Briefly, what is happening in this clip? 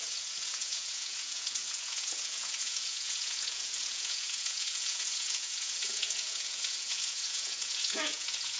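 Beef burger patties and sliced onions sizzling in a frying pan on a hot burner: a steady crackling hiss.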